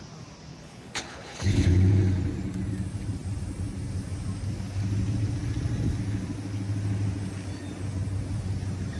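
A vehicle engine starts close by about one and a half seconds in, flaring briefly, then settles into a steady idle.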